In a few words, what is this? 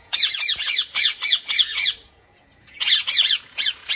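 parakeet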